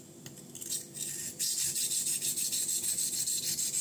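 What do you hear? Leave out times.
440C steel blade of a Ganzo Firebird F759M folding knife being rubbed back and forth on a wet Binsui 1000-grit Japanese natural whetstone.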